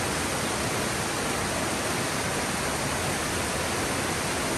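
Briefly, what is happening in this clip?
Steady, even rushing of a flowing stream, unbroken throughout.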